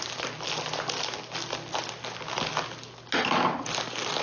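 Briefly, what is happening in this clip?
Scissors cutting open a white padded plastic mailer, with the plastic crinkling and rustling in irregular bursts.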